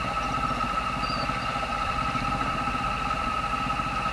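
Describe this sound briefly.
A sailboat's auxiliary engine running steadily at low speed: a constant low rumble with a steady high whine over it.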